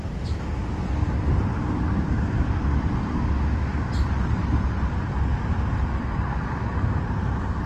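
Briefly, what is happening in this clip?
Road traffic: cars driving past on an avenue, a steady hum of tyres and engines that swells as vehicles go by.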